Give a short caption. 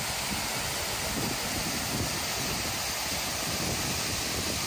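Waterfall pouring into its plunge pool: a steady rush of falling water.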